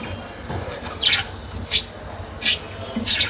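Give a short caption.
Budgerigars chirping.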